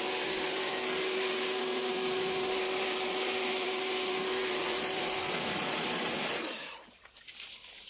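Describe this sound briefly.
Electric pressure washer running, its motor humming steadily under the hiss of the water jet spraying into a washing-machine tub.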